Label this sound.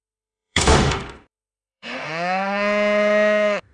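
cow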